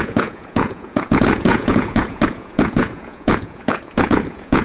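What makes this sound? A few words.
fireworks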